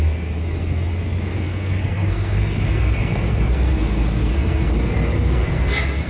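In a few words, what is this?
traffic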